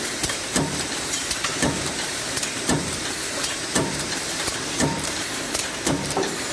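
A mechanical power press with an automatic tinplate sheet feeder is stamping tinplate can ends. Each heavy stroke comes about once a second, in an even rhythm, over a continuous machine run-noise, with sharper metallic clicks between strokes.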